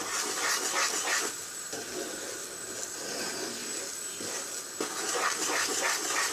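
Wooden spoon stirring flour roasting in butter and oil in a frying pan, scraping the pan in repeated strokes over a faint steady sizzle from the bubbling fat. It is the roasting stage of flour halva.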